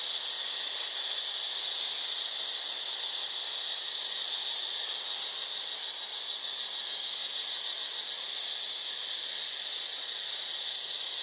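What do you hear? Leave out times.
A steady, high-pitched chorus of forest insects droning without a break.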